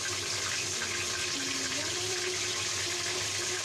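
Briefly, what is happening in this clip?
Flour-coated fish fillet pieces sizzling steadily in hot oil in a stainless steel wok.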